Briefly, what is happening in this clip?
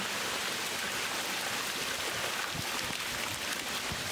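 Crowd of juvenile magur catfish thrashing and splashing at the surface of a packed cement tank as they feed, a steady, dense churning of water with no break.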